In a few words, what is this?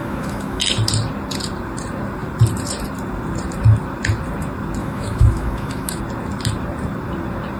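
soap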